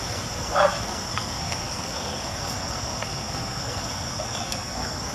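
Steady high-pitched insect chorus, with a few faint clicks near the start and a short, louder sound about half a second in.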